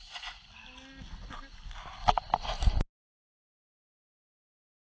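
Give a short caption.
Forest sound with a steady high-pitched insect drone over low rumble and scattered knocks and rustles.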